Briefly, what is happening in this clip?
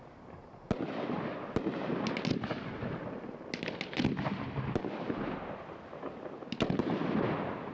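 Aerial fireworks shells and candles bursting in quick, irregular succession: many sharp bangs, each trailing off into a rolling echo and crackle.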